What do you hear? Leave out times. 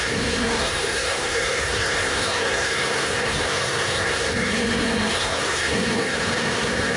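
Belt grinder running steadily while a steel knife blade forged from old railway rail is ground on its belt, the grinding noise swelling and easing as the blade is worked.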